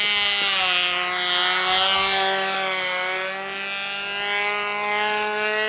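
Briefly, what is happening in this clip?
Small model-airplane engine running at high speed while the plane flies, its steady buzz rising and falling in pitch as it passes and turns.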